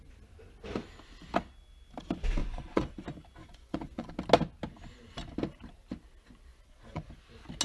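Irregular clicks and knocks of steel outside micrometers being handled and set into the slots of a fitted wooden case, metal tapping on wood and on the other micrometers.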